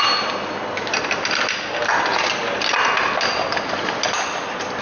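Irregular metal clicks and clinks as an engine mounting bracket is offered up to the front of a Ford 1.8 TDCi diesel engine and its bolts are started by hand.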